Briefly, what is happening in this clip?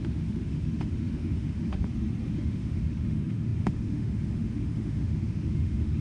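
Steady low rumble of an airliner's engines and airframe heard from inside the passenger cabin as the aircraft taxis on the ground.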